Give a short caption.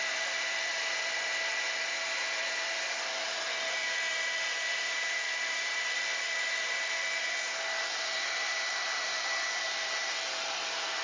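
Handheld hair dryer running steadily: a rush of blown air with a steady whine. It is heating a vinyl sticker to soften its adhesive for peeling.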